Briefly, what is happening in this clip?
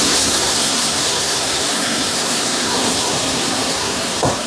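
Chicken pieces and curry paste sizzling in a hot stainless steel wok, a steady hiss.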